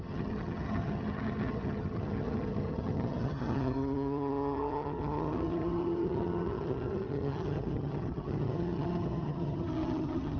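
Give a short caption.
Suzuki sportbike engine running hard at track speed, heard from on the bike over constant wind rush.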